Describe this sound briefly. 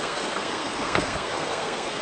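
A shallow stream runs over rock ledges in small cascades, with a steady rush and splash of water.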